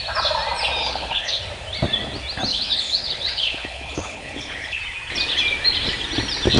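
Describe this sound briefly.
Wild turkey gobbler gobbling.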